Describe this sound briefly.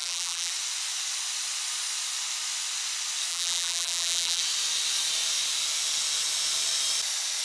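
Angle grinder working on the motorcycle's metal frame, throwing sparks. A few faint clicks come first.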